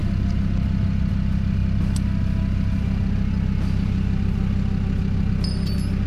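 Off-road 4x4 truck's engine idling steadily.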